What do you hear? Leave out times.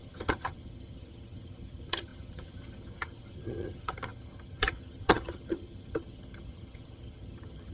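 Scattered clicks, taps and knocks of a screwdriver and gloved hands working on the hard plastic housing of a Henry vacuum cleaner being dismantled.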